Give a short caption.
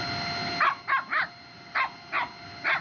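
Shih Tzu puppy barking and yipping in short clusters at a running vacuum cleaner's nozzle.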